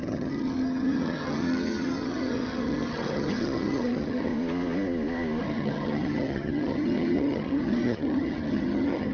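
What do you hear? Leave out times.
Dirt bike engines running on a wooded enduro trail: first several bikes idling and blipping together.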